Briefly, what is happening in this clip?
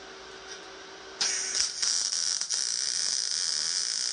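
MIG (GMAW) welding arc running on steel.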